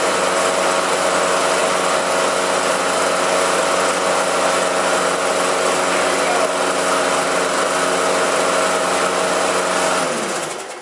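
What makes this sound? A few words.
lawn mower engine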